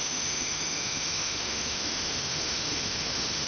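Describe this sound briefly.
Angle grinder with a cut-off disc, mounted on a lathe, cutting a groove into a turning metal workpiece: a steady, loud grinding hiss with a faint high whine.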